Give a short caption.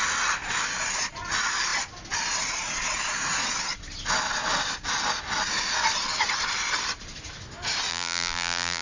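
Aerosol degreaser hissing from a can's straw nozzle onto an aluminium cylinder head, sprayed in repeated bursts broken by short pauses.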